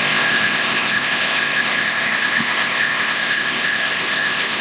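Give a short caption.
Large log band saw running and cutting lengthwise through a big log. It makes a steady high whine over a constant hiss, with no change in pitch or level.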